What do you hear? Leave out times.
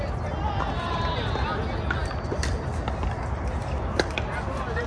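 Pickleball paddles hitting a plastic ball: scattered sharp pops.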